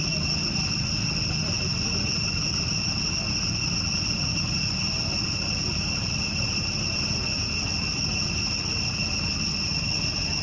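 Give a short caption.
Steady high-pitched insect drone in three even tones, over a constant low rumble of outdoor background noise.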